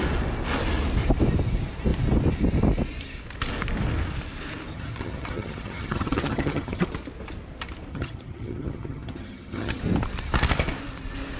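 Mountain bike ridden hard over rough ground, heard on an action-camera microphone: a rumble of wheels and wind buffeting, broken by several sharp knocks and thuds from the bike and its wheels hitting the ground.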